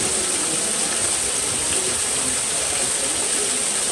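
Steady rushing of running water, like a waterfall or water feature, at an even level throughout.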